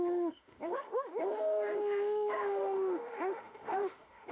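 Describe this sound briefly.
A pack of hounds baying and howling together, many voices overlapping.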